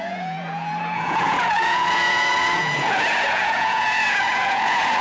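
Tyres screeching as cars skid and slew across the road, over a police siren that winds up over the first second and then holds a steady high wail.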